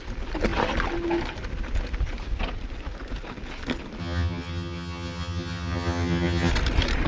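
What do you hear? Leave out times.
Mountain bike riding fast down a dry, rocky dirt trail: wind rumbling on the action camera's microphone, tyres crunching over stones and the bike clattering and rattling over bumps, with a few brief squeaks.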